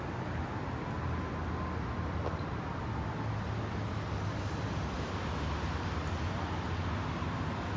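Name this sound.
traffic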